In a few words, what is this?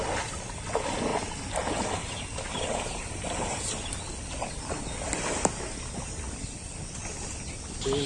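outdoor ambience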